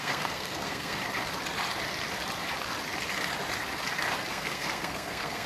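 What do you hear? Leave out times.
Heavy hail and rain pelting the ground: a dense, steady hiss of rain with many sharp clicks of hailstones striking.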